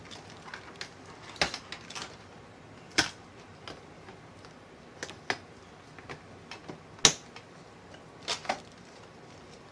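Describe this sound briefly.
Irregular sharp clicks and taps over a steady low hiss, coming at uneven intervals.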